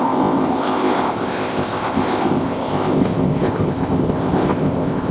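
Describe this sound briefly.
An express train of LHB coaches rushing past at speed on the next track, heard from another moving train: a loud, continuous rattle and rush of wheels and coaches with a faint high wheel squeal.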